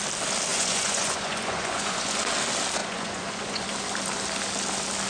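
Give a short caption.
Breadcrumb-coated vegetable cutlets sizzling and bubbling as they deep-fry in hot oil in a pan. The hiss steps up and down in strength a few times as more cutlets are lowered in.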